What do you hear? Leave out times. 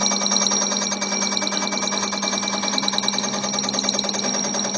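Metal lathe running and turning a large metal disc, the cutting tool scraping the spinning metal with a steady hum and a fast, even rattle.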